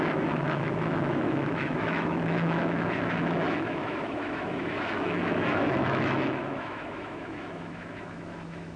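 Boulton Paul P.111A delta-wing research jet in flight: a steady jet roar with a low hum running under it. It is loud for most of the stretch, then falls away about seven seconds in.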